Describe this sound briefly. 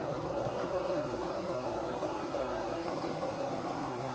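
Menzi Muck walking excavator running steadily, its engine and hydraulics driving a flail mower head, with an even, unchanging hum at a constant pitch.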